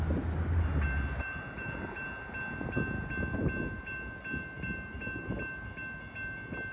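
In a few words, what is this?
train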